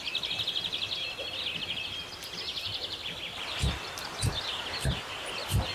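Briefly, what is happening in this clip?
Kitchen knife chopping on a wooden board through onion, tomato and coriander.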